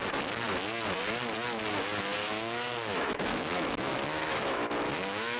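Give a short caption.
Dirt bike engine close to the camera, revving up and down over and over as the throttle is worked on rocky ground.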